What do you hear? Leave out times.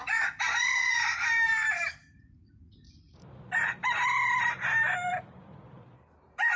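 Onagadori roosters crowing.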